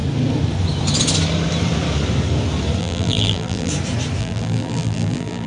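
A flock of fantail pigeons cooing, a low continuous rumbling murmur, with a few short scratchy rustles about a second in, again past the middle, and near the end.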